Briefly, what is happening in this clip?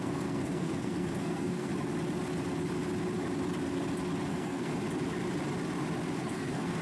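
Kubota crawler combine harvester running steadily with its diesel engine and threshing machinery working, a continuous even drone.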